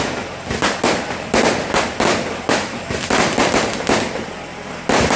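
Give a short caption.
Fireworks going off in quick succession overhead.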